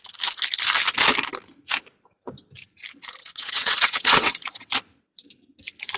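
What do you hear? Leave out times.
Foil trading-card pack wrappers being torn open and crinkled by hand, with cards shuffled between tears, in irregular bursts of rustling and crackling.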